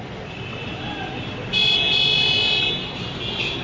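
Street traffic noise, with a vehicle horn sounding once for about a second near the middle, loud and steady in pitch.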